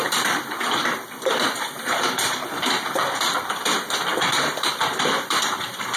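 Toddlers' plastic strap-on roller skates clacking and rolling on a hardwood floor: irregular knocks and clicks, about two a second.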